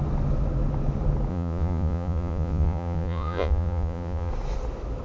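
A car's engine and road noise heard from inside the cabin: a steady low rumble that slowly eases off, with one short click about three seconds in.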